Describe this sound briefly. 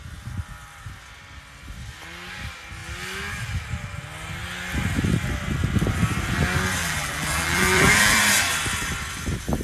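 Vintage 1975 John Deere snowmobile's two-stroke engine running as the sled approaches and passes close by.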